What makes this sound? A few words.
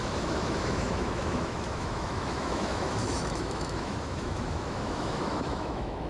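ocean surf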